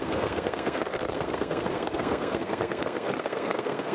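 A dense, rapid barrage of daytime firecrackers, the bangs coming so fast they run together into one continuous crackle.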